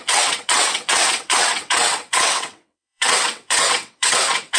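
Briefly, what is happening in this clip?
McFadden Machine Lightnin' Grip .22 LR magazine loader being worked by hand.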